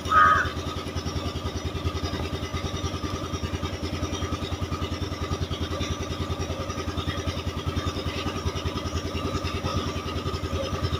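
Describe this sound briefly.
A steady mechanical hum, like a small engine or motor running, with an even rapid pulse.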